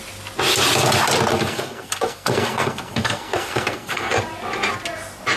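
Ring-shaped Plaato Keg scale bases being handled and set down on the kegerator floor: a scraping rustle about half a second in, then a run of sharp knocks and clatters as they are shuffled into place.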